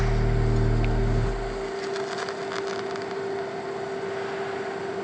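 TIG welding setup running with a loud, steady electrical hum that drops away about one and a half seconds in. A thin steady whine stays on, with light crackling a little later.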